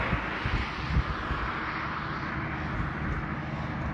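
Road traffic noise: the rush of a vehicle that has just gone past dies away right at the start, leaving a steady rushing hiss with a few soft thumps.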